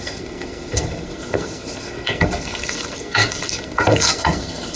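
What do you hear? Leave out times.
Wooden spoon stirring fettuccine in a thick, creamy Alfredo sauce in a stainless steel pot, with a few short clicks as the spoon knocks against the pot.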